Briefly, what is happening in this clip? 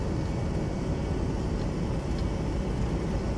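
Boeing 757-200's Pratt & Whitney PW2000-series turbofans running at takeoff power, heard inside the cabin over the wing as a loud, steady roar with the rumble of the rolling airliner on the runway.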